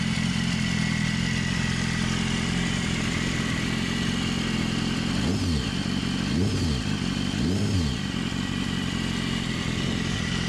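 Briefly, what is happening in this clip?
BMW S1000RR's inline-four engine idling through its stock exhaust.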